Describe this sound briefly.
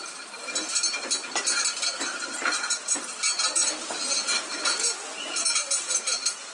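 Metal clinking and jingling in short, irregular clatters.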